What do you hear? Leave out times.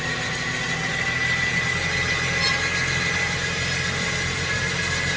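Tractor engine running steadily under load, pulling a plastic-mulch-laying bed former through soil, with a steady high-pitched whine over the engine.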